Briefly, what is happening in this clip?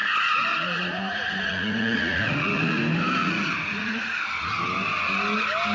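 A car doing donuts: its tyres squeal without a break as they slide, and the squeal wavers in pitch and swells louder a few times.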